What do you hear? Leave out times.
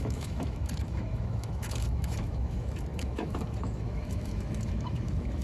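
Plastic headlight housing being handled and fitted into place: scattered clicks and knocks of plastic parts and rustling of a plastic bag, over a steady low rumble.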